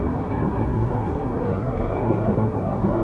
Lithuania, Vilnius, belfry of Sv. Jonas Church
there's a viewpoint on belfry of Sv. Jonas church (45 meters in height) to watch the city's panorama...and here's a soundscape from this height.
Vilnius district municipality, Lithuania, 29 June 2012